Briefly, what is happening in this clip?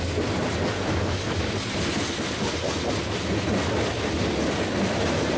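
Freight train passing close by, its boxcars and hoppers rolling along the rails with a steady rumble of wheels on track.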